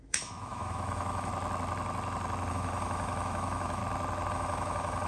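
Electric Eel Wheel Nano 2 electric spinning wheel switched on with a sharp click, then its small motor running steadily, turning the flyer and bobbin with an even hum.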